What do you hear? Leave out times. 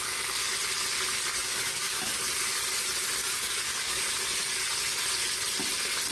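Chicken thighs sizzling steadily in hot oil in the stainless inner pot of an Instant Pot, searing skin-side down to crisp the skin. Now and then a light click of metal tongs against the pot.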